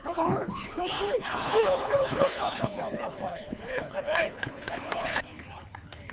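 Several people shouting and cheering at once, voices overlapping, with a 'Yeah' and a 'No!' among them. The shouting cuts off abruptly about five and a half seconds in, leaving only a few faint knocks.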